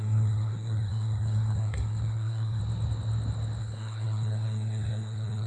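Crickets trilling steadily in high continuous tones over a low, steady hum, with one faint tick about two seconds in.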